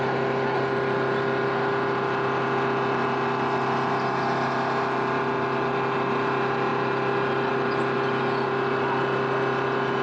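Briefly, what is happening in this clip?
Steady jet turbine whine on an airfield ramp.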